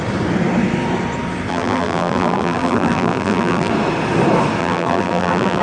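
Steady whir of an inflatable bounce house's electric blower fan running.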